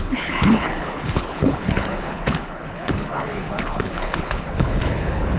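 Footsteps on a rocky dirt trail with the taps of trekking-pole tips striking the ground, irregular sharp ticks a couple of times a second.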